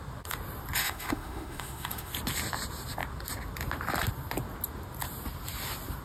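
Photocards in plastic sleeves being handled and slipped into binder pages: a few faint rustles and light clicks, the loudest just over three and a half seconds in.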